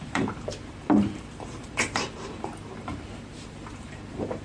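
Eating sounds from people eating starch and egusi soup by hand: scattered short, wet smacks and clicks of lips, mouths and fingers. The loudest is about a second in.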